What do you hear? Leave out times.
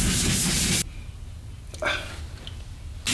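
A man breathing heavily.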